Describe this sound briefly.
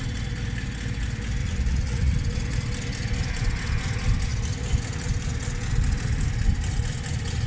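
Motobecane Mobylette's 50cc single-cylinder two-stroke engine idling steadily, with a fast, even pulsing.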